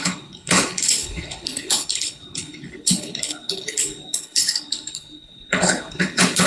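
Allen key working the screws of a metal handlebar clamp being tightened, a string of irregular small metallic clicks and taps that bunch together near the end.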